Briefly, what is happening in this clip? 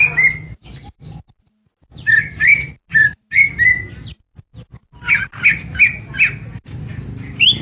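Greater green leafbird (cucak ijo) singing.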